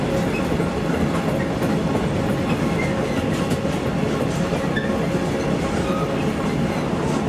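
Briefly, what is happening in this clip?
Container freight train's wagons rolling past close by: a steady, continuous noise of wheels running on the rails, without let-up.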